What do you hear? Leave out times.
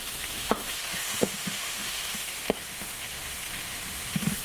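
Chopped frog meat, garlic and sliced red chillies sizzling in hot oil in a steel wok, with a metal spatula scraping and clacking against the pan as the food is stirred.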